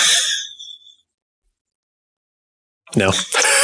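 A person's breathy exhale fading out within the first second, then dead silence for about two seconds before a voice comes back in.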